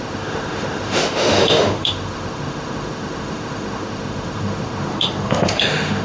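Inspector Alert Geiger counter clicking at random for single radiation counts at a background-level reading: a couple of short high chirps about two seconds in and a quick cluster of three near the end. About a second in there is a soft breath or sniff.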